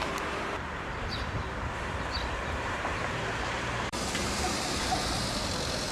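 Steady outdoor street noise with traffic, shifting abruptly twice.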